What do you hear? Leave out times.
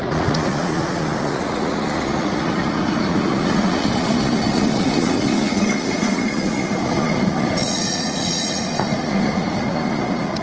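Lisbon's vintage yellow Carris electric trams running along street rails: steady rumble and clatter of the wheels on the track, mixed with street traffic.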